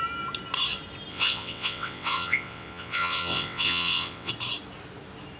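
Steel spoon stirring juice in a stainless steel bowl: a quick series of clinks and scrapes against the metal with a ringing tone, stopping about four and a half seconds in.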